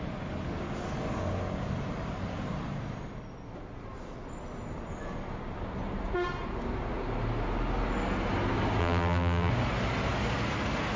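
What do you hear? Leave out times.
Heavy diesel engine of a Scania double-decker coach running amid street traffic, with a vehicle horn tooting.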